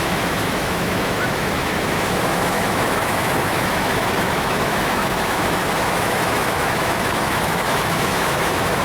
Small pier, Sound of the waves
Zoom H2n MS +XY
Taitung County, Taiwan